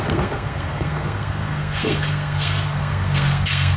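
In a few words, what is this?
motorcycle engine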